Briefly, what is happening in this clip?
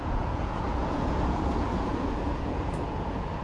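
Road traffic: motor vehicle engines running and passing.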